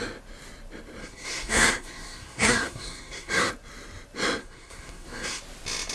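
A frightened woman breathing quickly and unevenly, about a breath a second, with a few breaths louder than the rest.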